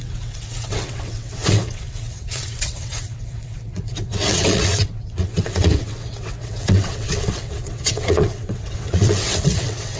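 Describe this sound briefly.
A cardboard box being opened and unpacked: scattered knocks and thumps with rustling of cardboard flaps and packing.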